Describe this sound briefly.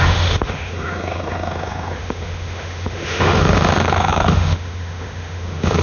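Orange-and-white tabby cat purring close up as it is stroked, in long stretches with a couple of short breaks.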